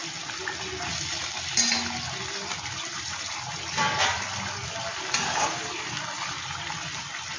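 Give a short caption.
Thin fish gravy boiling in a wok, a steady bubbling, with a few short splashes and knocks as fried fish pieces are slid into it.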